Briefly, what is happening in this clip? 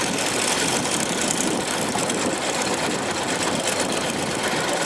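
A boat's engine running steadily and loudly.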